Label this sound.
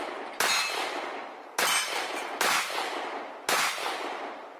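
pistol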